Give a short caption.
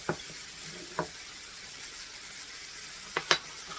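Diced chicken sizzling faintly in a skillet over a gas burner. Scattered light clicks and taps from a measuring spoon and a glass spice jar come as a pair early on.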